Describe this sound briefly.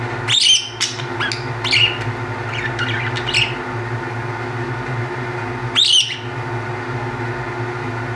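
Budgerigars chirping and chattering in quick short calls.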